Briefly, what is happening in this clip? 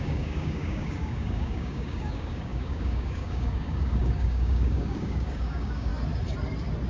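City street ambience.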